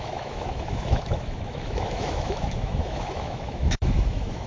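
Small sea waves lapping and sloshing close to the microphone, with wind rumbling over it. The sound cuts out for an instant about three and a half seconds in, then carries on the same.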